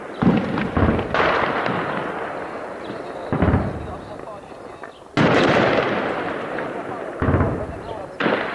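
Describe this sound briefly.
Heavy gunfire and explosions from an armed clash: about a dozen loud, sudden reports at irregular intervals, each trailing off in a long echo.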